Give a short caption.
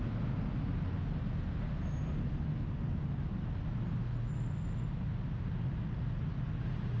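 Onboard sound of a BMW R 1300 GS motorcycle being ridden: its boxer-twin engine running steadily at riding speed, with road noise.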